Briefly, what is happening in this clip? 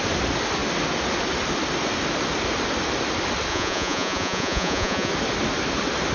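Rushing river water.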